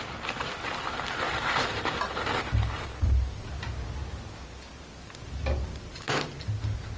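Wood being handled in the open firebox of a lit wood-burning stove: faint rustling and scraping of wood with a few light clicks, and one sharp knock of wood against the metal stove about six seconds in.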